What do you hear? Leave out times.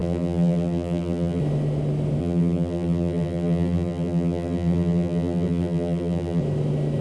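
Cockpit drone of a Navy C-2A Greyhound's twin Allison T56 turboprop engines and propellers in flight: a loud, steady hum carried by one strong low tone, unchanging throughout.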